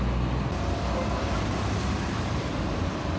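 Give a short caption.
Heavy diesel semi-truck engines running amid road traffic.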